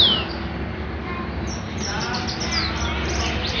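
Small birds calling: a clear whistle falling in pitch just after the start, then a run of faint, short high chirps around the middle.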